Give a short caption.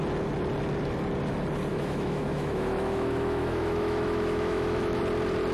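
Mini bike's small engine running hard at riding speed, its pitch dropping and climbing back again a few times as the throttle eases off and opens up.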